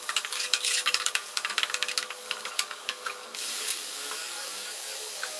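Chopped onions and ginger-garlic paste sizzling and crackling in hot oil in a metal pot as they are stirred with a spoon; the crackling is dense at first and thins out about three seconds in.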